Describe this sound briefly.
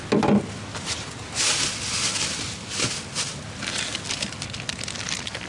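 Camp gear being handled on a plastic storage bin: scattered knocks, clicks and rustles as lids, cans and food packets are moved.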